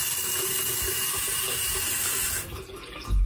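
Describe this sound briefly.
Bathroom sink faucet running in a steady stream, flushing dirt and rocks out of a new supply line.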